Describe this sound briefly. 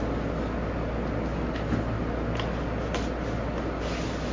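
Paper rustling with a few light knocks as a printed paper record insert and a cardboard album jacket are handled, over a steady background hiss and low hum.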